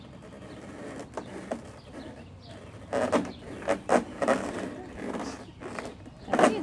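Short bursts of a person's voice about three seconds in and again near the end, over faint birds chirping.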